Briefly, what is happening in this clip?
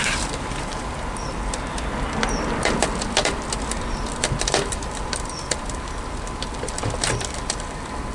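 Laminate flooring boards and the light pod beneath the tyre creaking and cracking, scattered single sharp cracks as the van's weight is let down onto them.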